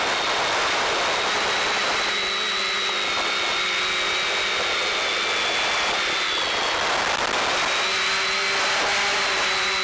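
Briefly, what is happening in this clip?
SK450 quadcopter's electric motors and propellers whining in flight, several tones wavering in pitch as the throttle changes.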